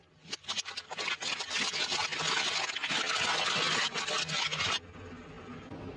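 Car tyre crushing clear plastic cups full of water beads: a few sharp cracks, then a dense run of crunching and popping plastic that stops abruptly about five seconds in, leaving a quieter steady background.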